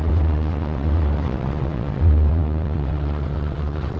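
Harley-Davidson V-twin motorcycle at cruising speed on the open road, a steady low engine and road rumble mixed with wind rushing over the microphone that swells and eases.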